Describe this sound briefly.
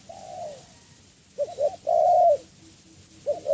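Spotted dove cooing.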